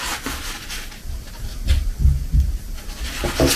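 Handling of a plastic takeaway sushi tray as its lid is opened and moved aside: light plastic clicks and rubbing, with a few soft thumps in the middle.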